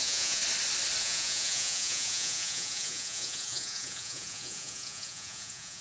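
Wet ground chili spice paste frying in hot oil in a wok, a loud steady sizzle that eases gradually after about two and a half seconds as the paste settles into the oil.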